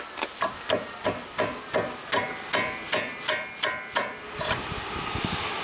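About a dozen sharp metallic taps on a flathead screwdriver wedged in a rear brake caliper, about three a second and growing louder, each with a short ring, as the screwdriver is driven in to lever the brake pad out. The taps stop about four seconds in, and a steady rumble rises after them.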